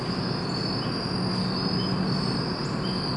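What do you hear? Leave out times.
A chorus of insects trilling steadily at one high pitch, over a low, even rumble.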